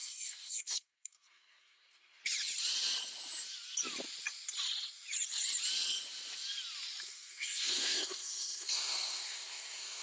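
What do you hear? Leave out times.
Corded electric hand drill boring screw holes into a wooden runner strip.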